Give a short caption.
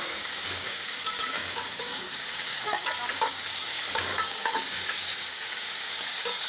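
Whole chickens frying in hot oil in an aluminium pot: a steady sizzle.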